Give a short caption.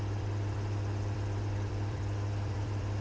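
A 1941 Chevrolet truck driving at a steady road speed: the engine drones steadily, mixed with road noise, with a few brief knocks along the way.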